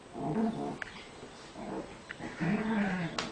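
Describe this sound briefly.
Chihuahua growling in play.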